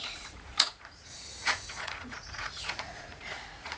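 Hard plastic toy clicking and rattling as it is handled, with a sharp knock just before a second in.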